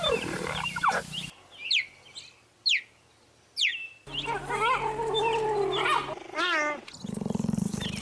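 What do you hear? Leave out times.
Cheetah vocalisations in short spliced segments.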